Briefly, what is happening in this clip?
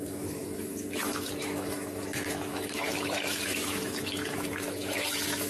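Hands kneading and squeezing a wet cloth dish towel in a plastic basin of soapy water.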